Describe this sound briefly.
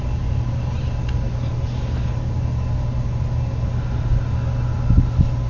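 A steady low hum.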